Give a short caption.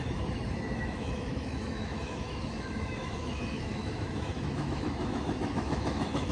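An intermodal freight train's flatcars, loaded with truck trailers, rolling past at speed: a steady rumble and clatter of steel wheels on rail.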